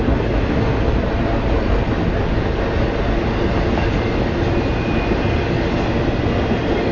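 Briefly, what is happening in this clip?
Intermodal freight train's flatcars carrying trailers rolling past: a steady rumble of steel wheels on rail.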